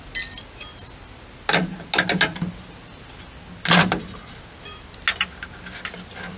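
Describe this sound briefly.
Metal hand tools clicking and clinking as a screwdriver works at a gas water heater's control valve: irregular sharp clicks and taps.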